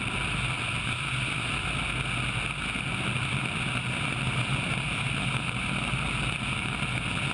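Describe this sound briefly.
Sikorsky HH-60 Pave Hawk helicopter in flight, heard from a camera mounted outside the cabin: a steady noise of its twin turboshaft engines and rotor mixed with rushing air.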